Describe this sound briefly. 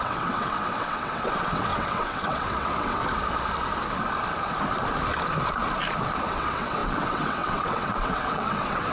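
Motorcycle riding slowly along the gravel ballast of a railway track.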